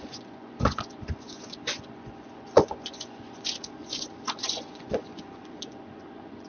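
Clear plastic wrapping crinkling and crackling in irregular short bursts as it is pulled off a graded comic slab by hand.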